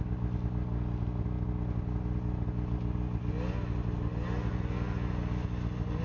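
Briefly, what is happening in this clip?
A snowmobile engine running steadily close by.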